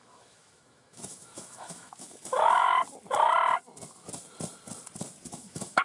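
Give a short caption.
Wild turkeys calling: several loud gobbles.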